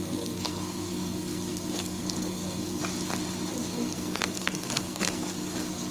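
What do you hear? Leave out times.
Plastic bag and bubble-wrap packaging rustling and crinkling as a boxed food processor is unwrapped by hand.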